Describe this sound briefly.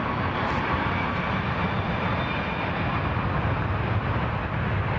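Airbus A330-300 jet engines (Rolls-Royce Trent 700) powering up for takeoff.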